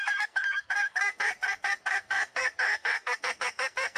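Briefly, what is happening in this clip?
Male green junglefowl calling.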